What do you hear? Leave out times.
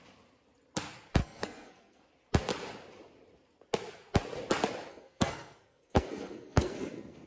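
Aerial fireworks going off overhead.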